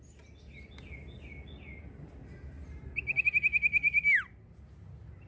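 Common iora (sirtu) singing: a run of about six short falling notes, then about three seconds in a loud, rapid trill of a dozen notes that ends in a long downward slide.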